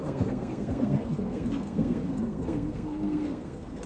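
Pigeons cooing in short, low repeated calls, one note held a little longer near the end, over the low chatter of a crowd.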